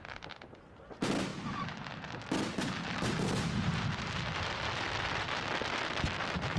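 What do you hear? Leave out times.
Fireworks going off.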